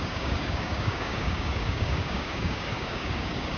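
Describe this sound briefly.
Tall waterfall falling down a steep rock face into spray, a steady rush of falling water with an uneven low rumble beneath it.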